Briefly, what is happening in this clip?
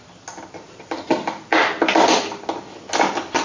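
Hand screwdriver turning screws through a plastic carry handle into a plastic vacuum power head.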